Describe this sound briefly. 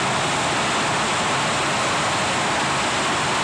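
English Electric Lightning's twin Rolls-Royce Avon turbojets running steadily during a ground run: a loud, even jet noise that swells slightly now and then.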